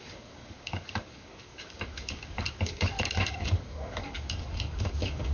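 Small screwdriver tip clicking and scraping against the plastic and metal parts inside an opened electric hair clipper, with handling knocks. A couple of clicks come about a second in, then a quicker, irregular run of clicks from about two seconds on.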